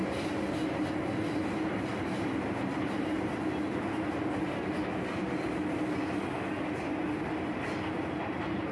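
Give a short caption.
MTR Tsuen Wan line M-Train (Metro-Cammell electric multiple unit) running steadily between stations, heard inside the carriage: an even rumble of wheels and running gear with a constant low hum.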